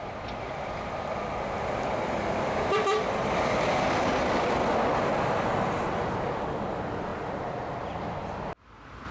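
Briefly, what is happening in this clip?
Heavy trucks driving past on a busy road, their engines and tyres swelling in level as each goes by, in four short sections that break off suddenly.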